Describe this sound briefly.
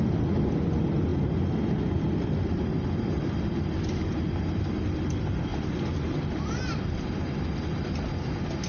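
Cabin noise inside a Boeing 787-8 airliner during the landing roll-out: a loud, steady low rumble of the jet engines, airflow and wheels on the runway, easing gradually as the aircraft slows.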